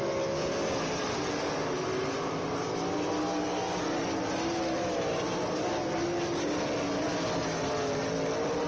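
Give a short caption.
A field of USAC Silver Crown race cars running laps on a dirt oval, several engines at once, their pitch rising and falling as the cars circle the track.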